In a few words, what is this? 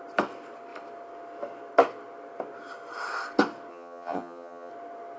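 computer keyboard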